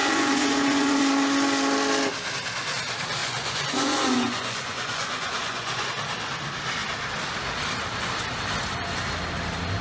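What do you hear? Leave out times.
Union Pacific Big Boy 4014 steam locomotive approaching out of a tunnel and across a trestle, its running noise growing steadily louder.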